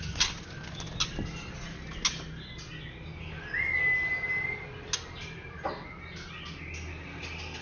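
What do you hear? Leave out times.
White-rumped shama flapping and hopping about its cage, with wingbeats and scattered sharp knocks of its feet on the perches and bars.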